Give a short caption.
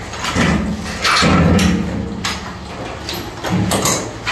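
Hand pipe-threading die being worked onto a steel heating pipe with its handle: irregular metallic knocks and scrapes, a few louder clanks among them.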